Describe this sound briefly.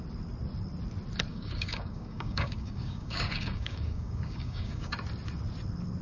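A spinning reel worked by hand during a retrieve: a few scattered light clicks over a steady low rumble.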